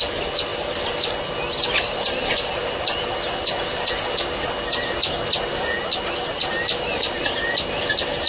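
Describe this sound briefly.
Wild birds calling.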